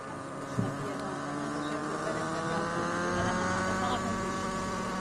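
Radio-controlled Hirobo Freya model helicopter's small engine running on the ground, rising steadily in pitch as the main rotor spools up. A short knock comes about a second in.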